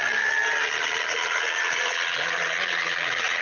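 Tractor diesel engines running hard under load as two tractors pull against each other in a tug-of-war, a loud, steady mechanical din.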